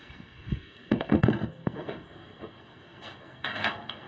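Hot dogs frying in oil, a faint steady sizzle, broken by a quick cluster of sharp knocks and clicks about a second in and a short burst near the end.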